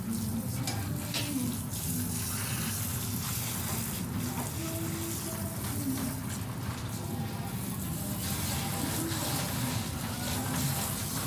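Water from a kitchen pre-rinse spray nozzle hissing steadily as it rinses a filleted pollock and splashes into a stainless steel sink.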